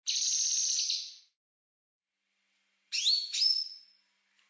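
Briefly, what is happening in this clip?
Female blue-masked leafbird (cucak kinoi) singing fast and dense.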